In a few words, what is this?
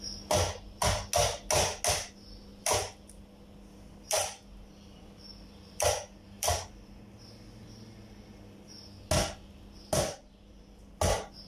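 metal tool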